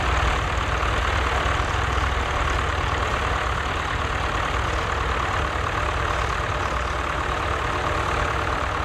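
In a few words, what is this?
tractor engine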